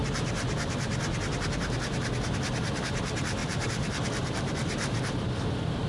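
A block of pecorino cheese being grated on a fine rasp grater: fast, even scratching strokes, several a second, that stop about five seconds in.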